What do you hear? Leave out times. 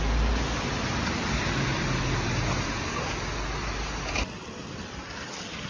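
Road traffic on wet streets.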